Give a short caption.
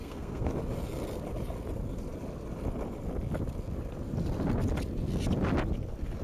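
Longboard wheels rolling over rough, wet asphalt, a steady low rumble, mixed with wind buffeting the microphone.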